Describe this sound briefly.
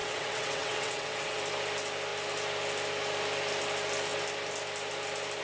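A Bauer P5 16mm film projector and a motor-driven Nipkow scanning disk running together.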